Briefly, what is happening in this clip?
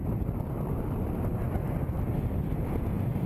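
Motorcycle riding at a steady speed: a steady rush of wind over the microphone mixed with engine and road noise.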